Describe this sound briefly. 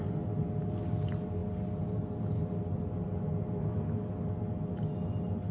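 A steady low hum with a few faint, short clicks scattered through it.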